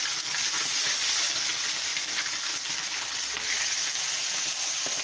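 Raw chicken pieces frying in very hot oil in a frying pan: a loud, steady sizzle as more pieces go in, the oil hot enough to spatter.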